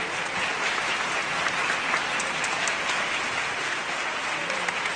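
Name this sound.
audience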